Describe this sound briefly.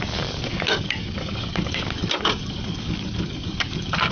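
Steady low rumble aboard a small fishing boat, with scattered sharp knocks and clicks as a caught fish is handled out of a landing net and lifted from the deck.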